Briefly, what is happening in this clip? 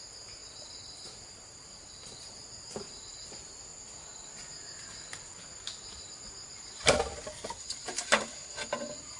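Insects chirring in a steady high-pitched drone.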